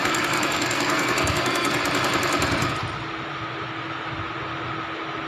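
Singer Simple electric sewing machine stitching, the needle running in a fast, even rhythm. About halfway through it gets quieter and settles to a steadier hum.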